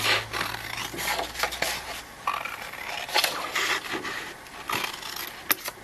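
Scissors snipping through a sheet of patterned scrapbook paper in a series of irregular cuts, then the stiff sheet rustling as it is lifted and moved.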